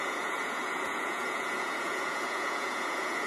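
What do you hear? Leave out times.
Steady hiss of static from the speaker of an Alba CB H2 40-channel FM handheld CB radio as it is stepped through the channels with no stations heard.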